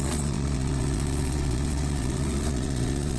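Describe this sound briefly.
Mini excavator engine running steadily under digging work, its pitch dipping briefly now and then as the hydraulics take load. A few knocks from the bucket working the soil and stones.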